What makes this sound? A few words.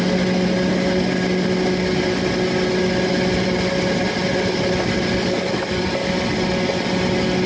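motor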